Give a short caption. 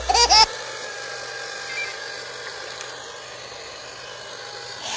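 Small electric motors of radio-controlled speedboats whining like a drill.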